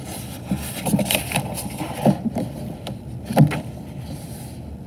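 Pages of a paperback book being turned by hand: paper rustling and sliding in short strokes, with one louder brush about three and a half seconds in.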